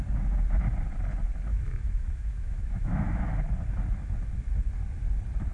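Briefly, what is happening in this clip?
Steady low rumble of wind buffeting the microphone aboard a small boat on open sea.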